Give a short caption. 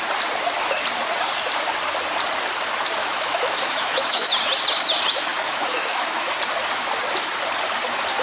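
Steady rushing of a running stream in a nature recording.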